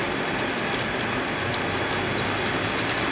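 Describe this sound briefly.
HO-scale model diesel locomotive and railway crane train running along the layout track: a steady running noise with many light, irregular clicks of the wheels over the rail joints.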